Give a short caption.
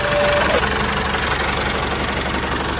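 Tractor engine running steadily with a knocking chug.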